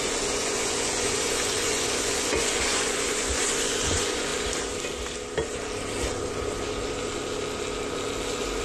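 Green beans and tomato-onion paste sizzling in a non-stick kadhai while a wooden spatula stirs them, with a few light knocks and scrapes against the pan. The sizzle eases a little about halfway through.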